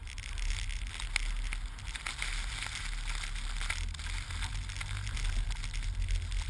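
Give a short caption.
Jeep Wrangler driving slowly through snow: a low, steady engine rumble with wind noise on the microphone, heard from outside the vehicle.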